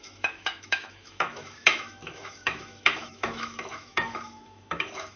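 Wooden spatula stirring and scraping coriander seeds around a dry non-stick kadai, with the seeds rattling against the pan: dry-roasting whole spices. Quick, irregular scrapes and clicks, two or three a second.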